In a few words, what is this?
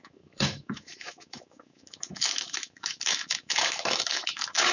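foil wrapper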